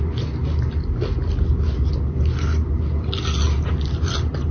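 Chewing and biting of crunchy fried food close to the microphone: a string of short, crisp crunches over a steady low hum.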